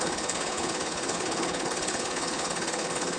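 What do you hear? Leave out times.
Film projector running: the steady mechanical whirr and clatter of the film transport, with a low hum underneath, even and unchanging throughout.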